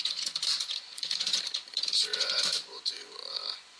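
Typing on a computer keyboard: quick keystroke clicks in irregular runs.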